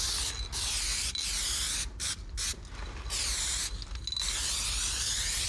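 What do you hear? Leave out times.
Aerosol spray-paint can hissing in many short bursts and a few longer sprays.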